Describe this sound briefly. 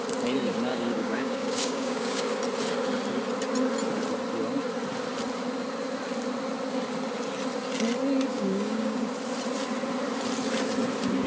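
A swarm of honeybees buzzing in a steady hum around the open wooden hive box they are being coaxed into, with a few light knocks.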